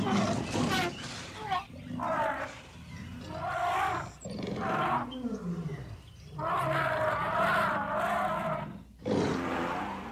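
Young elephant's distress calls while pinned down by a lion: a series of about five long, loud, wavering bellows with short gaps between them.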